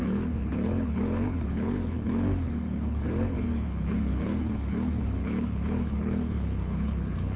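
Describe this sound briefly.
ATV engine heard close up, running throughout with its pitch rising and falling again and again as the throttle is opened and closed.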